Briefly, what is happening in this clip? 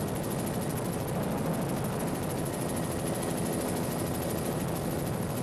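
Bell 206 JetRanger helicopter in flight, heard from the cabin with the doors off: steady rotor and turbine noise with a thin high whine over it.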